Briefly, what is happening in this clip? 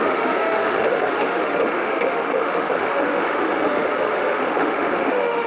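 Car cabin noise while driving: the engine and road running steadily, with the engine note drifting up and down. Scattered light clicks are heard over it.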